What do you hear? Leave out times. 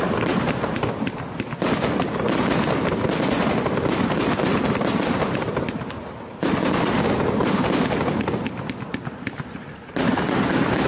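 A 128-shot fireworks cake firing: a rapid, continuous barrage of tube launches and aerial bursts. It comes in several runs with brief lulls between them.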